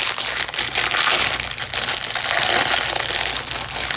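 Packaging of a pack of squish balls crinkling and crackling as it is opened by hand, loudest about a second in and again near three seconds.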